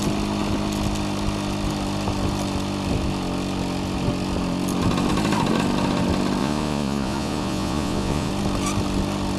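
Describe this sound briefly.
Small motorcycle engine running steadily at low speed to keep pace with joggers.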